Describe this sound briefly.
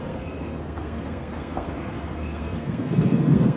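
Heavy diesel machinery running steadily, a Caterpillar 336 hydraulic excavator working alongside dump trucks.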